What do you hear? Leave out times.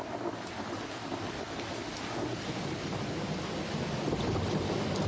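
Continuous deep roar and rumble of an erupting volcano, like thunder, slowly growing louder.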